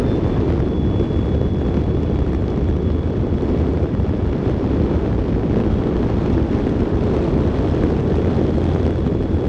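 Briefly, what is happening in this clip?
Loud, steady rush of wind over a wing-mounted camera's microphone on an electric ultralight plane in cruise flight. A thin, steady high whine runs through it and wavers slightly.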